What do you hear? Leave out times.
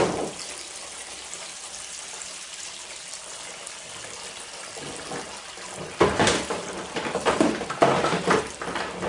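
Washing up at a sink: tap water running steadily.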